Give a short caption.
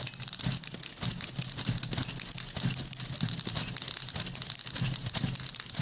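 Several manual typewriters, among them an Olympia, typed together as a percussion ensemble: a dense, continuous clatter of keys striking.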